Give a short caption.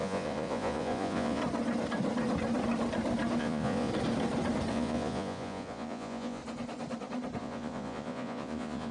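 Narrow-gauge steam locomotives working trains past at close range, a rapid, continuous chuffing from the exhaust over a steady hum, its loudness shifting from one take to the next.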